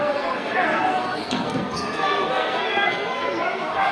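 A basketball being dribbled on a hardwood gym floor, over the murmur of voices from the crowd in the gym.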